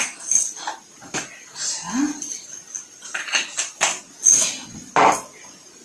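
A handheld salt mill grinding Himalayan salt, giving a series of short, irregular clicks as it is twisted. A louder knock comes near the end.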